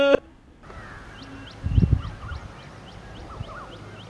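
A man's long, held scream cuts off abruptly about half a second in. Then comes quiet outdoor ambience with a bird chirping over and over, about three to four short chirps a second, and a low thud about two seconds in.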